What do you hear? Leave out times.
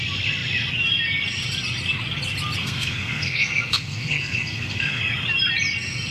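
Many small birds chirping and trilling together over a steady low background hum.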